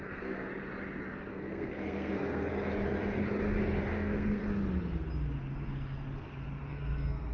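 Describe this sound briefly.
A motor engine's low, steady hum with a deep rumble beneath it.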